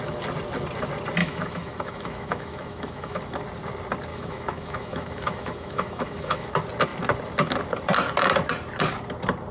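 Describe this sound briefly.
Modified Miele toy washing machine running a wash, its small motor humming as the drum tumbles a wet toy turtle in soapy water.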